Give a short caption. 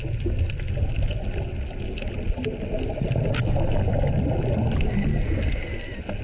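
Underwater noise picked up by a mask-mounted GoPro in its waterproof housing.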